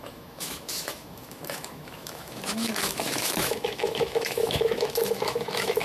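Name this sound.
food wrapper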